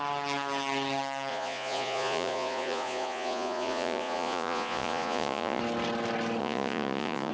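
Radial-engine aerobatic biplane running at high power, with a propeller drone whose pitch slides slowly down as the plane pulls up into a climb.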